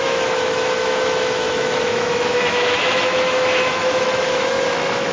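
GEPRC Elegant 7-inch FPV quadcopter's motors and propellers whining at a fairly steady throttle in flight, the pitch sagging slightly early on and then holding. Brief rushes of noise come through about halfway and again near the end.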